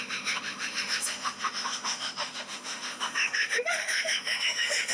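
A person laughing breathlessly in a fast, wheezing run of short pulses.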